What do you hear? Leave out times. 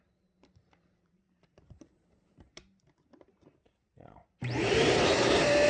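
A few faint clicks and taps of handling.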